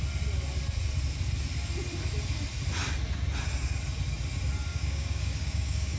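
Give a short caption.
Steam hissing from a JNR Class C11 steam tank locomotive (C11 207) standing in steam, over a steady low rumble.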